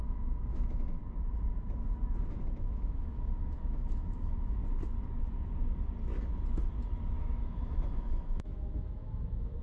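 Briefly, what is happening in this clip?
Ride noise inside an Optare MetroDecker EV electric double-decker bus moving through traffic: a steady low rumble.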